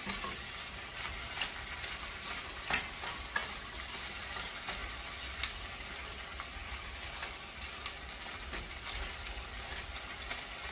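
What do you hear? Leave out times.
Food sizzling in a stainless steel saucepan while a silicone spatula stirs it, with scattered clicks and scrapes of the spatula against the pot.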